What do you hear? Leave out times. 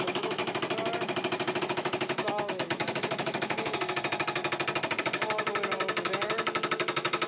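Hydraulic rock breaker hammer pounding rapidly and without pause on hard blue granite, over the steady running of the machine's engine.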